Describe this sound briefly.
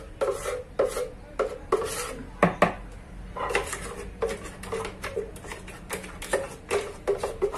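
Spoon scraping and tapping against a blender jug and mixing bowl while cake batter is scraped out of the jug.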